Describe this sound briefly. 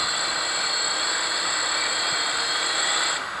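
Small multirotor drone's electric motors and propellers whining steadily with a hiss of prop wash as it comes down low over grass.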